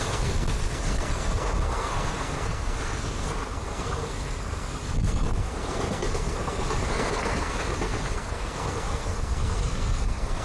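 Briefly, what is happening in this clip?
WDM3A ALCO diesel locomotive approaching, its engine rumble growing steadily louder.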